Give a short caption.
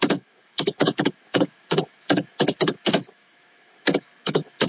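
Typing on a computer keyboard.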